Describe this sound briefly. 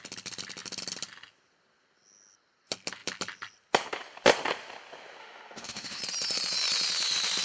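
Winda 'USA Conqueror' 192-shot consumer fireworks cake firing in several volleys. Each volley is a fast string of launch pops and bangs over a hissing crackle, with short pauses between them. The last volley swells into a long crackling hiss.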